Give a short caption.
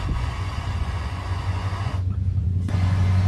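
Handheld gas torch burning with a steady hiss and a low rumble as it heats seized brake-line nuts on a master cylinder to free them.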